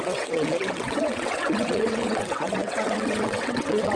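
Sea water splashing and trickling around people sitting in it, with water poured from a cup over a head. Voices carry on over the water.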